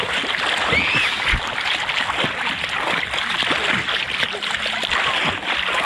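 Water splashing steadily as a person swims and floats about in motorcycle riding gear.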